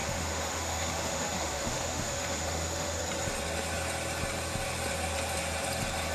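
Drill press running steadily as its bit cuts into a steel rod, a constant motor hum with a few steady tones.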